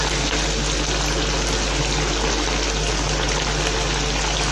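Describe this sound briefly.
Wild mallard pieces in tomato sauce bubbling and sizzling in a frying pan, with a steady patter of small pops as the watery sauce boils down. A steady low hum runs underneath.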